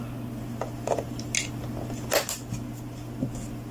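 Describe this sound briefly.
Light plastic clicks and taps of a toy's battery compartment being worked by hand.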